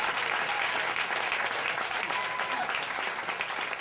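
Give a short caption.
Live audience applauding, dense clapping that slowly dies down.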